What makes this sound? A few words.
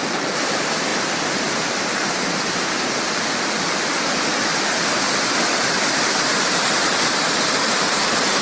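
stream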